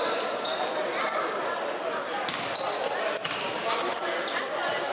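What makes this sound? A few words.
basketball game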